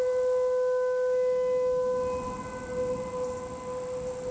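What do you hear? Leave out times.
Outdoor tornado warning siren sounding a steady wail at one pitch.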